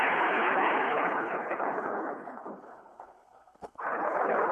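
Two loud explosion-like blasts from the film's soundtrack. The first dies away over about three seconds, and a second starts suddenly about four seconds in.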